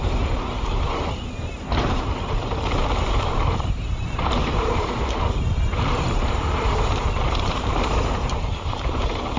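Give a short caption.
Mountain bike riding fast down a dirt trail: wind rushing over the camera microphone and knobby tyres rolling on dirt, with the bike rattling. The steady rushing noise dips briefly several times.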